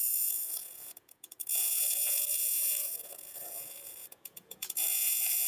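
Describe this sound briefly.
MIG welding arc from a Hồng Ký MIG 200E welder crackling and sizzling as it lays a bead on thin box-section steel, with 0.8 mm wire at the maker's preset settings. It runs in stretches with two short breaks.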